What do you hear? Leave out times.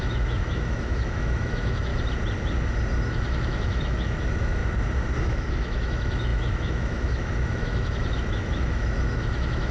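Small electric pump motor of a miniature home-made petrol pump running steadily, a constant noise with an even high whine, while it dispenses into a toy tractor.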